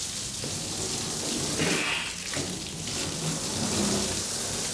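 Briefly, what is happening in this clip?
Garden hose spraying water onto a car's windows and body panels, a steady hiss of spray splashing off the car and onto the wet pavement. A few short knocks sound along the way.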